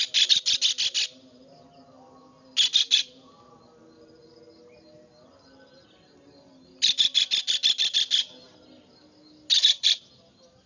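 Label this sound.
kingfisher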